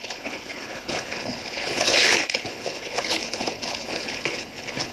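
Cardboard parcel wrapped in plastic packing tape being handled and pulled open: crinkling and rustling of tape and cardboard, with a louder tear about two seconds in.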